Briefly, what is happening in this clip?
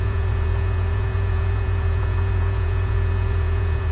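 Steady low electrical hum with a faint even hiss and a few constant thin whining tones above it, unchanging throughout.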